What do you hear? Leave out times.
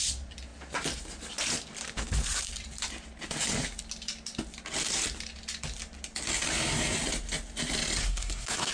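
A cardboard shipping case being opened and unpacked: tearing, scraping and crinkling of cardboard.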